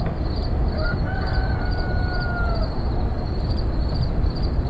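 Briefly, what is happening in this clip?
Outdoor early-morning ambience.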